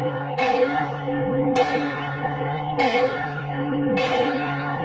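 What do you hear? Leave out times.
Large church bell swinging in its frame.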